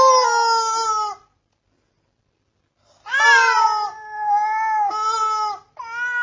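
Yellow rubber chicken toy squeezed into long, steady squawks: one drawn-out squawk ending shortly after the start, a silent pause, then a run of shorter squawks. Near the end it cuts to a low hum and hiss.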